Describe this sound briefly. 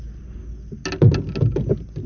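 Small boat with fishing gear aboard: scattered knocks and taps of rods and gear against the hull.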